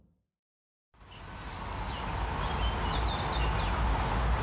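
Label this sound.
whoosh effect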